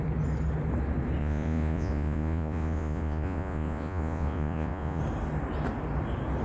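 Steady low mechanical hum, with a couple of faint clicks.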